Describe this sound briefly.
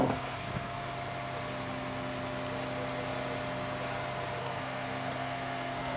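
An engine running steadily at idle, a constant hum with a few fixed tones.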